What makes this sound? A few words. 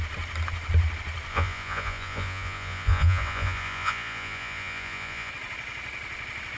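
wind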